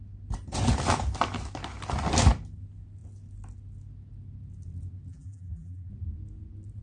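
Paper crinkling and tearing in a burst of about two seconds, then faint rustles and small clicks as fingers press papier-mâché pulp onto the form.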